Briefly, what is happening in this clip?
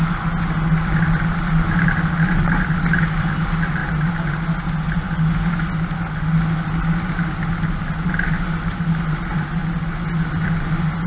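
A 4x4's engine running at low, steady revs as the vehicle creeps along a rough dirt track, giving a constant low hum.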